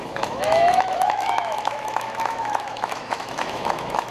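Sparse, scattered clapping from a small audience, over a steady faint tone, with a brief voice about a second in.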